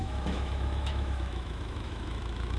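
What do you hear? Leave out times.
Forklift engine running, its pitch rising and falling as it lifts and carries a car, with a few knocks.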